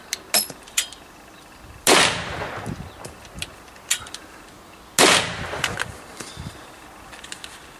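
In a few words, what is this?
rifle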